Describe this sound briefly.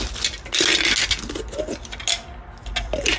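A cardboard box being torn open and a plastic garlic slicer pulled out of it. There are spells of rustling and tearing, with light plastic clicks and knocks as the parts are handled.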